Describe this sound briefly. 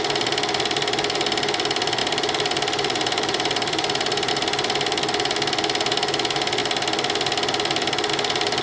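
Film projector running: a steady, rapid mechanical clatter with a constant whine, unchanged throughout.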